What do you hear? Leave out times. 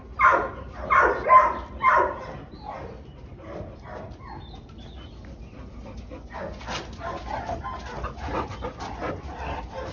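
A dog barking.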